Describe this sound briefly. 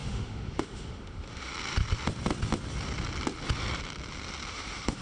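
Aerial firework shells bursting one after another, sharp bangs coming in quick clusters.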